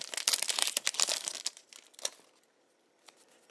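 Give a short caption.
Foil trading-card booster pack being torn open and crinkled.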